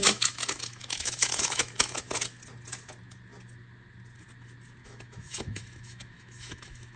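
Foil booster pack wrapper crinkling and tearing as it is pulled open and the cards slid out, a dense crackle over the first couple of seconds. After that, only a few scattered light clicks from the cards being handled.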